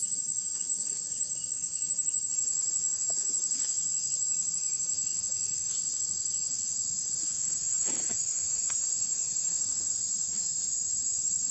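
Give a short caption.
Steady, high-pitched drone of an insect chorus, unbroken throughout.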